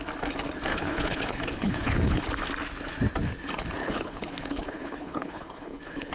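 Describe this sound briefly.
Specialized Rockhopper 29er mountain bike being ridden on a rough dirt trail: tyres on dirt and the bike rattling and clicking over bumps, with repeated low thumps.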